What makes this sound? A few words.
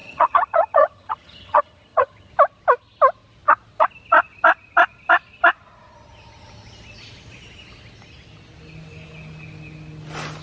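turkey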